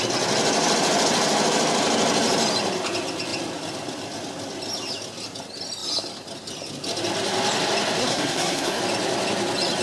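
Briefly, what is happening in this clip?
Six-cylinder petrol engine of a 1965 Bedford J5L tip truck running as the truck drives slowly closer.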